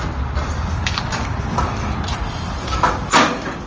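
Wire guard grill of a kerosene heater rattling against the heater's sheet-metal cabinet as it is worked loose and lifted off: a few light metallic clicks, then two louder clanks about three seconds in.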